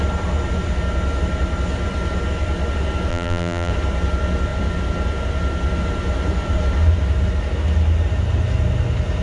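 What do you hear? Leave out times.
Inside a moving city bus: a steady low rumble of engine and road noise, with a faint whine that fades in and out.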